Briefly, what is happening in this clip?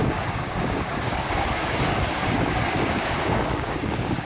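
Ocean surf breaking and washing in, a steady rush of water with uneven surges and wind buffeting the microphone.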